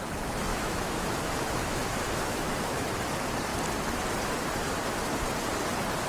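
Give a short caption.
Steady rush of a shallow river running fast over boulders and riffles.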